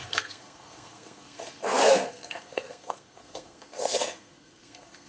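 A handbag being handled and unzipped: two short rasping bursts of zip and rustle, the louder about one and a half seconds in and another about four seconds in, with small knocks and clicks between them.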